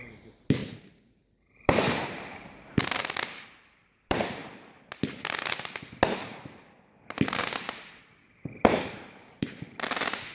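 A Cutting Edge 'Rapacious' 500-gram consumer firework cake firing shot after shot, about one a second. Each aerial break trails off in a rapid spatter of crackling stars.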